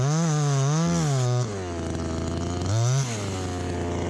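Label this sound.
chainsaw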